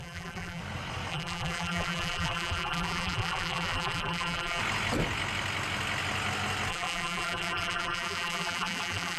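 Ford 6.0 L Power Stroke V8 turbodiesel idling steadily, getting louder about a second or two in. A short click about four and a half seconds in.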